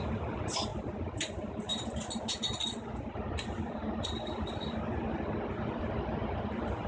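A plastic bottle crackling and clicking as it is handled and its cap is worked open: a scatter of sharp clicks over the first four or five seconds, loudest about a second in. A steady low rumble sits underneath throughout.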